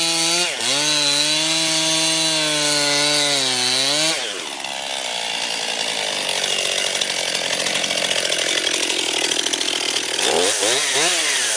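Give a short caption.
Stihl MS 261 two-stroke chainsaw running at high revs as its bar cuts down through thick lake ice, the pitch dipping briefly a few times.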